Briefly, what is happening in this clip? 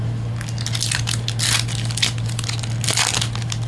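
Hockey card pack wrappers crinkling and tearing as packs are opened and handled, in several short bursts, over a steady low hum.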